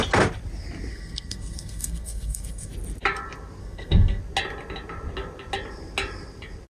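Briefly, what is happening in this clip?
Small metallic clicks and taps of loose steel hub bearing balls and the hub axle being handled during a cup-and-cone hub rebuild.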